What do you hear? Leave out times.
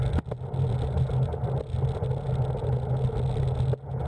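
Alpine slide sled running down its track, heard from a camera mounted on the sled: a loud, steady rumble and scrape of the sled against the trough, with a few brief knocks.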